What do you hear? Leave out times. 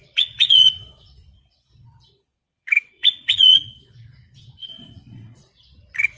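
Caged ruby-throated bulbul (kutilang emas) calling in short, sharp, rising chirps, in bursts of two or three notes.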